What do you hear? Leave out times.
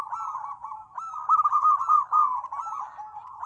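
Several zebra doves cooing together in rapid, rolling staccato phrases, one after another with hardly a pause.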